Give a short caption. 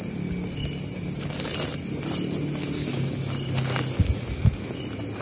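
Night insects droning steadily at several high pitches.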